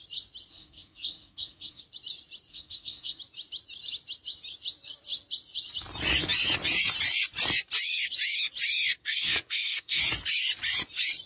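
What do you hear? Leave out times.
Brief rustling.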